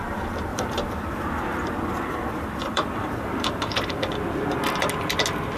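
Small metal clicks and clinks as a nutsert installation tool's nut and washers are spun off and pulled away from a freshly set nutsert, over a steady background hum: a single click about two and a half seconds in, then a quick run of clicks near the end.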